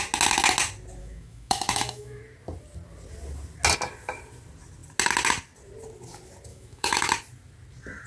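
Small plastic toy kitchen pieces clattering and knocking together as they are handled and set down, in about five short bursts.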